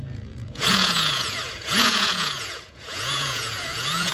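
Power drill boring holes through a motorcycle's metal clutch basket to lighten it, the bit biting and the motor pitch rising and falling under load. It drills in two long runs, with a brief let-up just before the three-second mark.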